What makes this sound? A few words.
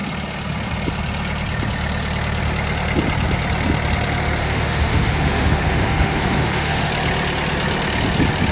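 tractor engine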